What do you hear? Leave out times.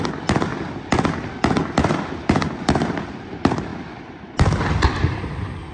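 Professional aerial fireworks display: a continuous series of sharp shell bursts and bangs.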